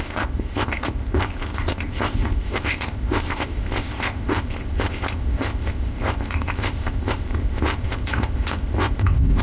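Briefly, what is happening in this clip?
Close-miked chewing of Korean beef omasum (cheonyeop): a steady, irregular scatter of short clicks from the mouth. A few louder low thumps break in.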